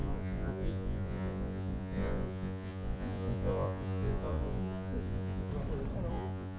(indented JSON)
{
  "title": "Maribor, Slovenska ulica, cafe - street ambience",
  "date": "2012-05-31 16:40:00",
  "description": "in a street cafe, after many km on a bike, enjoying the murmur and relaxed atmosphere in Slovenska street.\n(SD 702 DPA4060)",
  "latitude": "46.56",
  "longitude": "15.65",
  "altitude": "274",
  "timezone": "Europe/Ljubljana"
}